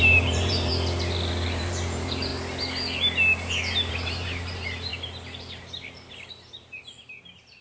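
Sooty-headed bulbuls calling: a quick run of short chirps and slurred whistled notes. A steady low hum runs under them, and the whole sound fades steadily away to near nothing by the end.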